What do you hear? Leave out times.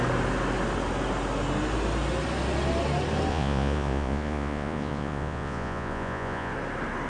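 Outdoor background with road traffic.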